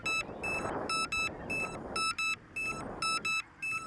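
Crashed drone's lost-aircraft alarm beeping: rapid short, high beeps, singly and in pairs, several a second, that signal where the downed drone lies so its owner can find it. They sound over a rustling noise.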